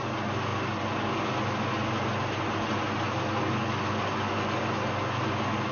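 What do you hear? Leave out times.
Small bench metal lathe: a few clicks and knocks as it is handled.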